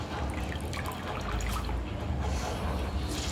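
Water dripping and trickling back into a steel bowl of rinse water as a handful of wet grated potato shreds is squeezed out by hand, in small irregular splashes.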